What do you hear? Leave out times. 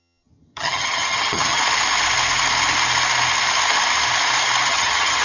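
A Lego Powered Up motor running a Lego Technic chain-and-sprocket drive, spinning the wheel with a steady high whirr.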